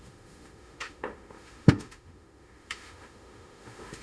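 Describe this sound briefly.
Handling noise: light knocks and rubbing from small metal revolver parts being wiped and moved about on a towel-covered table.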